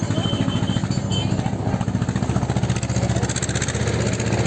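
Helicopter rotor beating with a rapid, even low pulse that grows a little louder toward the end.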